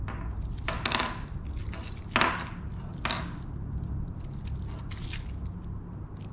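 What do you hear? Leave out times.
Metal link bracelet and fold-over clasp of an Orient Flight wristwatch being handled: irregular small clicks and clinks of the links and clasp.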